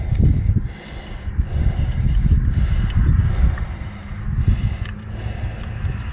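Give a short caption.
Irregular metal clicks and knocks from a socket wrench, bolts and parts as a tractor's PTO stub shaft is unbolted and pulled out of its housing, over a low rumble.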